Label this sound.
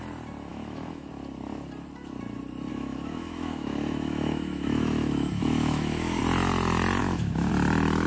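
motorcycle engine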